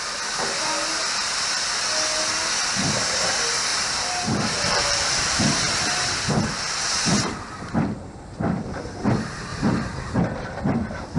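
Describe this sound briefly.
GWR King class 4-6-0 steam locomotive 6023 'King Edward II' starting away.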